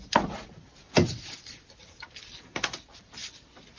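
A few faint, separate knocks and clicks of parts being handled in a car's engine bay, the loudest about a second in.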